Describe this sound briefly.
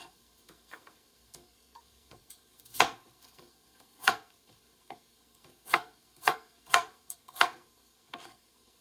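Chef's knife slicing peeled raw potatoes on a cutting board: sharp knocks of the blade striking the board, in irregular runs of a few quick strokes with short pauses between.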